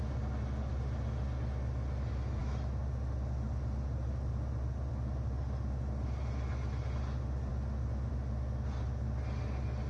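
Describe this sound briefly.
Caterpillar 375L excavator's diesel engine idling steadily, heard from inside the cab as a constant low rumble. A faint hiss comes and goes a few times.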